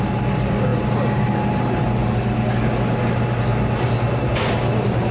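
Buffet restaurant ambience: a steady low machine hum under indistinct background chatter, with one sharp clack about four seconds in.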